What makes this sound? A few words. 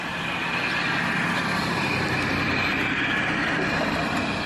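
vehicle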